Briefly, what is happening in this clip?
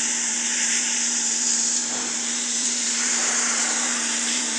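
Ryobi 1600 psi electric pressure washer running, its motor humming steadily under the loud hiss of the high-pressure water jet striking a wooden tabletop.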